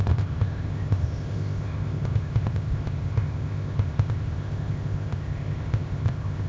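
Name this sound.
hum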